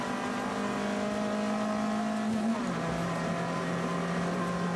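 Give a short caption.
Citroën AX rally car's engine driven hard, heard from inside the cabin. The engine note climbs under acceleration and drops back at each gear change, several times over.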